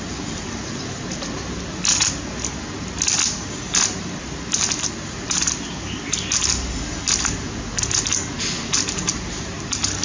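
GAN 3x3 speedcube being turned by hand, its plastic layers clicking as they snap through a quick sequence of moves. The clicks start about one and a half seconds in and come in irregular clusters and quick pairs.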